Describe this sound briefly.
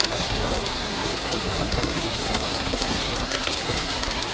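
Wind rumbling on the microphone over a steady crackle of bicycle tyres rolling on packed sand scattered with shells, with small clicks dotted throughout.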